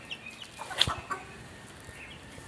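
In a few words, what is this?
chicken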